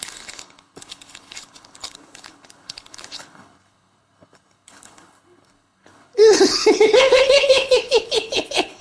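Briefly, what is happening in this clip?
Soft crinkling and rustling of foil trading-card pack wrappers and cards being handled.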